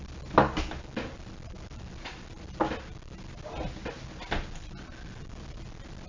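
Someone eating baby food off a metal spoon from a small glass jar: a few short, sharp sounds spread over the first four and a half seconds, the loudest about half a second in.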